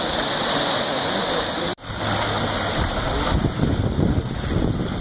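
Steady rushing, hissing noise of a boiling Yellowstone hot spring churning and steaming. About two seconds in it cuts to a steaming mud pot, with a lower, uneven rumbling noise.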